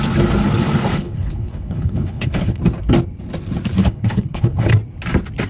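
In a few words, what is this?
kitchen tap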